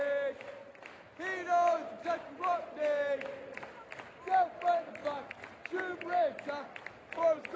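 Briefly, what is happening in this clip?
Football crowd singing a chant and clapping along.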